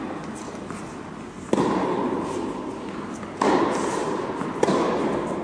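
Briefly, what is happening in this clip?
Tennis rallies.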